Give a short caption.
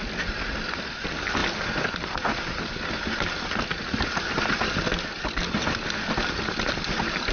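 Santa Cruz Bronson mountain bike descending a rough trail: the tyres and the frame, chain and parts of the bike clatter constantly with irregular knocks and rattles over the ground, with a steady high-pitched buzz running underneath at times.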